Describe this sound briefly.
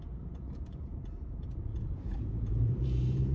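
Car road noise heard from inside a moving car: a steady low rumble of engine and tyres.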